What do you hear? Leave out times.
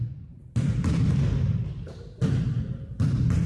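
Basketballs bouncing hard in a large gymnasium.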